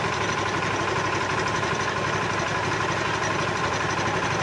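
Power tiller's diesel engine running steadily, driving its rotary tiller blades, which spin freely off the ground. A fast, even low pulse runs under a steady hum.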